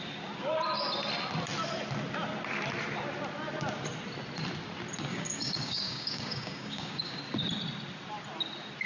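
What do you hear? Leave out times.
Basketball bouncing on a wooden gym floor.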